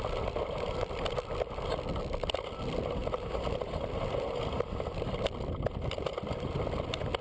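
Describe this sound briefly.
Steady rattle and rumble of a mountain bike descending a rocky trail: tyres running over stone, the frame and chain clattering, with wind noise on the microphone.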